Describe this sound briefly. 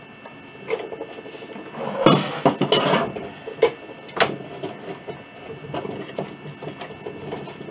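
Steel C-clamps being set and screwed down on a freshly glued wooden piece.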